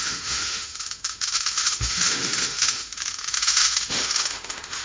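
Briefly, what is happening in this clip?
Loose fake sprinkles pushed and swept by hand across a metal baking sheet, a dense rattling scrape.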